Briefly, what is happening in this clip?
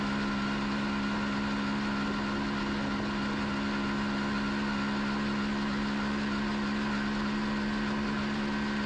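1989 Kawasaki B1's single-cylinder two-stroke engine running at a steady cruise under way, with wind and road noise on the microphone.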